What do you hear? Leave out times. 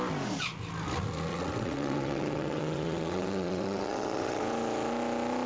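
Drag-racing pickup truck's engine revving hard at high rpm over squealing tyres, as in a burnout.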